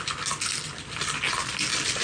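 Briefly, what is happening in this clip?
Two Welsh corgis biting and chewing raw cabbage leaves: a steady run of irregular, crisp crunches.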